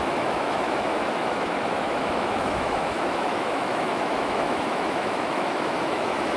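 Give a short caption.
Steady rush of running water.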